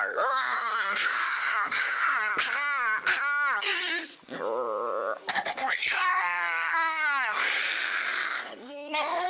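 A high-pitched voice talking in Thai, then making drawn-out whining cries that rise and fall in pitch over the last few seconds.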